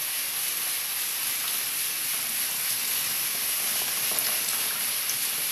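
Blended castor-plant leaf juice pouring from a blender jug through a plastic sieve onto caustic soda flakes in a plastic basin: a steady trickling splash.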